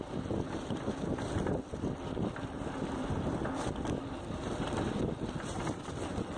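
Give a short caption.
Bicycle rattling and jolting over a bumpy dirt trail, picked up from the handlebars, with a steady scatter of small knocks and wind buffeting the microphone.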